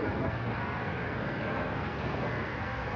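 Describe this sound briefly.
Twin-engine jet airliner taxiing, its engines running at taxi power as a steady, even noise, with some wind on the microphone.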